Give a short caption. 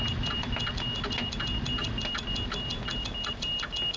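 Fire burning, with irregular crackles and pops over a low rumble, and a steady high whine beneath.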